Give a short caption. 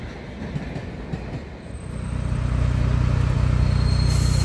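Dv12 diesel locomotive running close by.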